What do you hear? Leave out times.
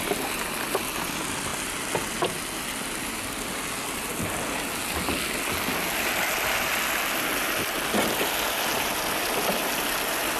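Chicken breast fillets sizzling as they fry in a nonstick pan.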